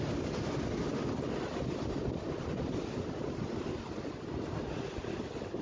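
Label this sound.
boat wind water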